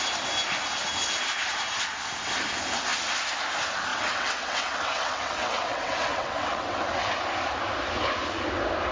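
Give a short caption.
Embraer Legacy 500 business jet's twin turbofan engines running as it taxis along the runway.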